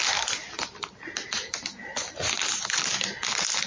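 Clear plastic sticker packets crinkling as they are handled, in two spells with scattered light clicks between.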